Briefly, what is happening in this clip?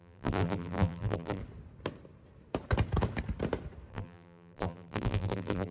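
Fireworks display's aerial shells bursting in rapid volleys of sharp bangs, many overlapping.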